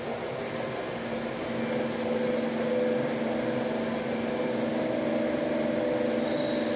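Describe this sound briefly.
Industrial grinding machine running with a steady whine of several held tones over a hiss.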